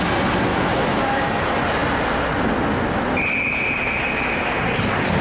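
A referee's whistle blown once in one long, steady blast about three seconds in, stopping play, over the steady noise of a hockey rink with a few knocks of sticks and puck.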